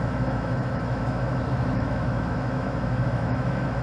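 Steady background hum with hiss, unchanging throughout.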